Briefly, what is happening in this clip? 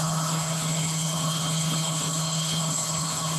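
Syil X7 CNC milling machine's spindle running an end mill through aluminium under flood coolant: a steady machine whine with several pitched tones that shift as the cut changes.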